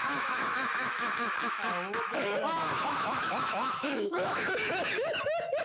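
A man laughing hard in high, squealing, repeated laughs. A steady hiss sits behind the laughter and cuts off about four seconds in.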